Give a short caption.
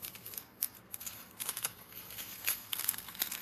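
Small plastic zip-top bags of diamond-painting drills crinkling as they are handled.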